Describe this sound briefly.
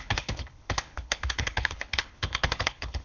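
Rapid computer keyboard typing, a fast run of key clicks with short pauses.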